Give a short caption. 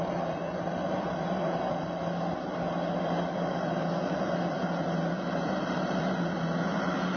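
Mitsubishi L200 pickup's engine running steadily under load as it tows a tillage implement through the soil. It comes closer and gets gradually louder.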